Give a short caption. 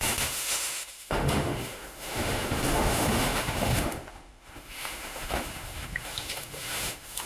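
Clothing and wrapping being handled: rustling and crinkling, broken by many small clicks and knocks.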